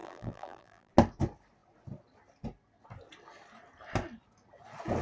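Water sloshing and splashing in a small above-ground pool as people wade and move, with three sharp slaps of a ball being hit: two close together about a second in, one more past the middle.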